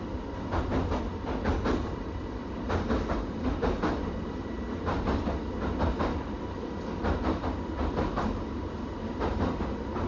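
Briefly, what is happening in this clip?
Cabin ride noise of a Severn Lamb battery-electric pier train running along its track: a steady rumble of the wheels on the rails with frequent irregular clicks over the rail joints, and a faint steady high whine underneath.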